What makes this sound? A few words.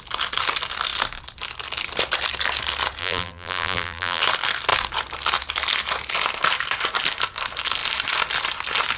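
plastic packaging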